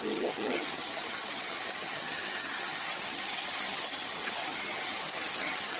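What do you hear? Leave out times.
Steady high-pitched drone of insects in forest, a constant thin tone over a hiss.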